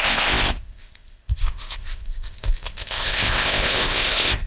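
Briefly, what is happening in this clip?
Velcro hook-and-loop pieces being peeled off a board by hand, one after another.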